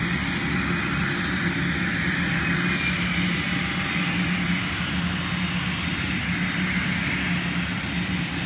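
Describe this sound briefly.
Business jet turbofan engines running with a steady high whine.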